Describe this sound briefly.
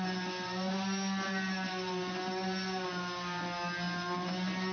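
Electric orbital sander running steadily while it is worked across a flat sign panel, its motor whine wavering slightly in pitch throughout.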